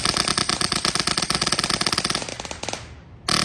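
HPA airsoft rifle with a Polarstar Jack engine firing a very rapid full-auto string of shots. The string stops about two seconds in, and dense, continuous firing starts abruptly near the end.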